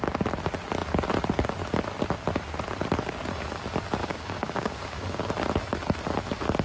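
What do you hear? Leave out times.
Heavy rain falling steadily, with many sharp drop hits close by.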